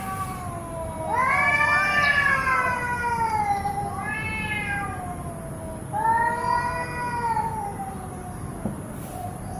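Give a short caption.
Cats in a hostile standoff, yowling.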